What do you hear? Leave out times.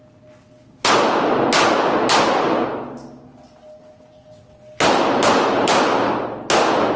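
Semi-automatic pistol fired in four quick strings of three to four shots each, every string trailing off in a long echo off the concrete walls of an indoor range.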